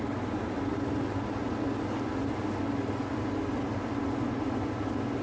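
A steady low mechanical hum with a constant drone, unchanging throughout.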